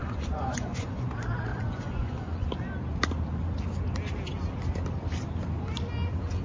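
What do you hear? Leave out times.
Pickleball paddles striking a plastic pickleball in a rally.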